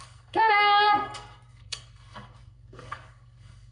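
A woman's voice giving one short, high, held vocal note for about half a second, about half a second in, with no words. Otherwise there are only a few faint clicks over a low steady hum.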